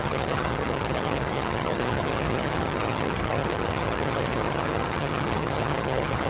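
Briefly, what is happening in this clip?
Steady rushing of flowing river water, an even hiss with no pauses.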